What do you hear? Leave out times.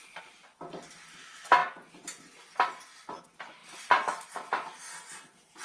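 Hand tap in a bar tap wrench being fitted and turned to cut threads in a 3/16-inch steel frame: a string of irregular metal clicks and clinks.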